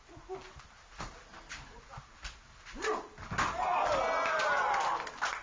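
Scattered thuds of wrestlers moving on a stage mat, then a heavy body slam onto the mat about three and a half seconds in. Loud shouting and cheering voices follow for nearly two seconds.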